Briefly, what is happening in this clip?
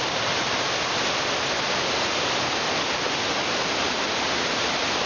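Creek running high with winter flow, its water rushing over bedrock ledges and small cascades in a steady, even rush of whitewater.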